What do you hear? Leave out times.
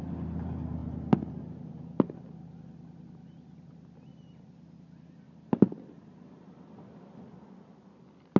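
Fireworks going off: a scattered series of sharp bangs at irregular intervals, some coming in quick clusters of two or three.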